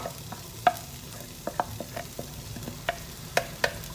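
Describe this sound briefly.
Chopped shallots, garlic and chilies sizzling in hot oil in a wok.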